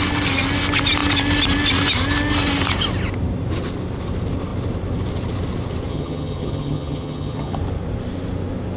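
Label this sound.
pepper mill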